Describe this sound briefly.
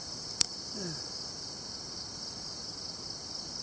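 A steady, high-pitched insect chorus. A few short sharp clicks or knocks sound over it.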